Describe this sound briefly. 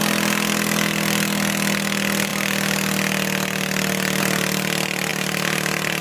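Pulling garden tractor's engine at full throttle, dragging a weight-transfer sled.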